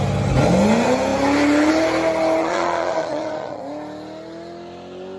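Supercharged Corvette V8 launching from the line and accelerating hard, its pitch rising steadily, with a brief dip at a gear shift about four seconds in. It grows quieter as the car pulls away.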